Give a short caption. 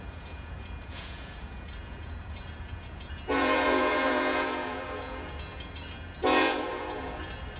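Diesel locomotive air horn sounding a multi-note chord in separate blasts, long and short, the grade-crossing warning.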